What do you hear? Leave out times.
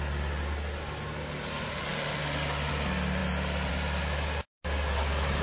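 Neuson 6003 RD mini-excavator's diesel engine running steadily while the boom and bucket are worked.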